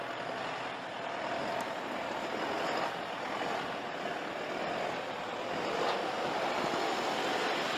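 Mercedes-Benz Unimog U4023 truck with its 5.1-litre four-cylinder diesel running steadily as it crawls slowly over snow and rocks, mixed with the crunch and rush of its tyres on the snowy ground. It grows a little louder toward the end.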